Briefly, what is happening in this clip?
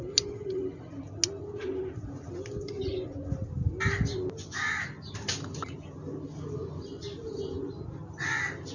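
Domestic chickens clucking and calling.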